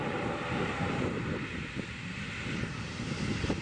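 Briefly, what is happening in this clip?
ATR 72-600 turboprop airliner taxiing, its twin Pratt & Whitney PW127 turboprop engines and propellers running steadily, mixed with wind buffeting the microphone.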